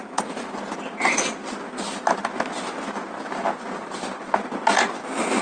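Scattered light clicks and scrapes of an electrical wire being pushed into a two-way switch's terminal and a screwdriver working the terminal screw.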